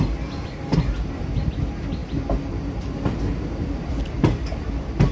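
Indian Railways passenger coach running along the track, heard from its open doorway: a steady rumble with sharp knocks of the wheels passing over rail joints, about one a second.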